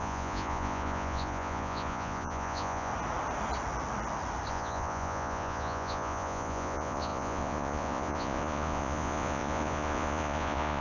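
Steady roadside hum of traffic, growing a little louder near the end, with a faint high insect drone and a few short high chirps.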